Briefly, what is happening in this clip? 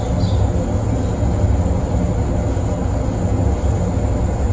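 A stationary JR 189 series electric train humming steadily with its onboard auxiliary machinery running, a constant low drone.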